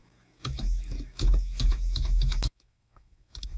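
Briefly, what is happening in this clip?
Computer keyboard typing: two long runs of rapid keystrokes with a short pause between.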